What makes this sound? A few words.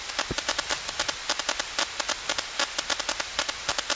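crackle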